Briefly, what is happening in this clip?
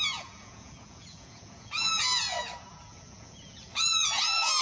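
Cranes calling.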